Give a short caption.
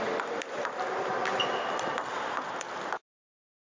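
Table tennis balls clicking off the table and off rubber bats in quick, irregular succession during backhand flick play in a large hall.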